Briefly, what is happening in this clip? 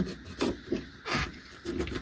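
Irregular small clicks, taps and scrapes of a circuit board and resistor wire leads being handled, as the leads are pushed through the board and bent by hand.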